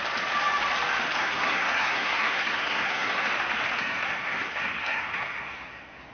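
Audience applause, holding steady and then dying away near the end.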